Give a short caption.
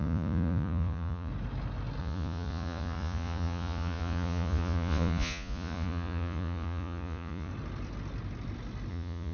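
Engine of an International utility truck idling steadily.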